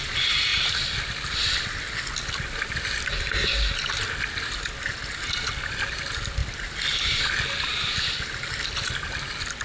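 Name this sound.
kayak paddling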